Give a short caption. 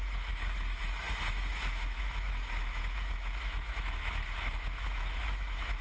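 Wind and engine noise on a helmet camera riding a BMW R1200GS motorcycle at road speed: a loud, steady rush with a deep rumble.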